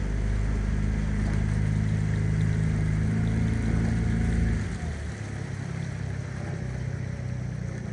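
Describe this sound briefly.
A small boat's outboard motor running steadily.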